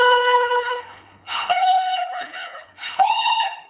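A man singing three long held notes in a mock operatic voice, each one higher than the last and all of them high-pitched.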